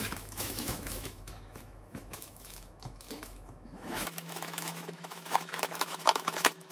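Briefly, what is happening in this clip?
Cardboard shipping box being opened with scissors: packing tape being cut and torn, with cardboard and paper crinkling and irregular sharp clicks and scrapes.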